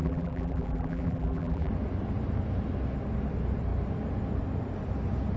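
Steady low rumble with wind buffeting the microphone.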